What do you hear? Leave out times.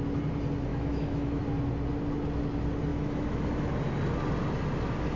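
Diesel engine of an International ProStar semi truck running steadily, a loud low drone with a constant hum and no change in engine speed.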